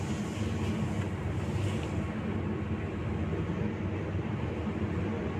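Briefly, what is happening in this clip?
Loud, steady mechanical drone of restaurant-kitchen machinery running throughout, with no change or break.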